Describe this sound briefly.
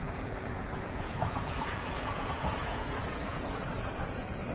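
Inmotion V10F electric unicycle rolling along an asphalt path, with steady wind and tire noise on the rider's microphones.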